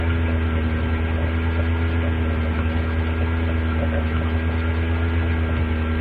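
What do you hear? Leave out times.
Steady electrical mains hum, a low buzz with a ladder of higher overtones, unchanging throughout.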